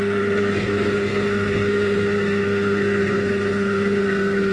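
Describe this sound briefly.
Simson Schwalbe KR51/2 scooter's 50 cc single-cylinder two-stroke engine running under way at a steady speed, its pitch holding nearly constant throughout.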